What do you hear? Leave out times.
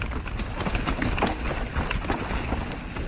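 Mountain bike rolling downhill over a rocky dirt singletrack: tyres crunching on soil and stones, with frequent rattling clicks and knocks from the bike as it goes over the rough ground.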